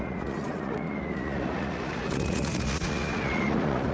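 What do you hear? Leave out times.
Film battle sound of a Stuka dive-bombing attack: a continuous rumble of blasts and aircraft engines.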